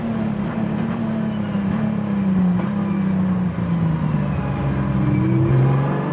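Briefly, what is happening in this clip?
Race car engine heard from inside the cockpit at track speed.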